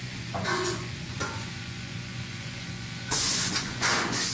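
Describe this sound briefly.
Dolzan D150 vertical form-fill-seal packaging machine running.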